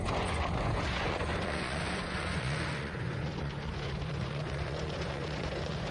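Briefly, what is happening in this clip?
Engine of a moving vehicle running steadily, with road and wind noise over it.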